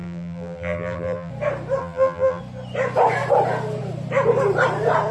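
A dog whining and yipping in short repeated cries, starting about a second in and growing louder and more frequent from about three seconds in, over a steady low hum.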